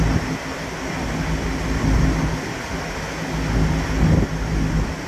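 Ferry's machinery giving a steady low hum, under a heavy rumble of wind buffeting the microphone.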